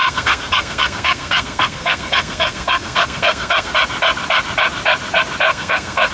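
Poodle panting rapidly and evenly, about four breaths a second, during a pain attack from hydronephrosis.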